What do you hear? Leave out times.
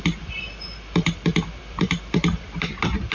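Computer mouse and keyboard clicking in quick, irregular clusters while trimming lines in a CAD drawing.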